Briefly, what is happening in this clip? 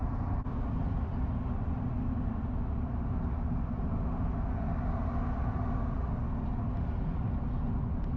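A car driving along the road, heard from inside the cabin: a steady low rumble of road and engine noise.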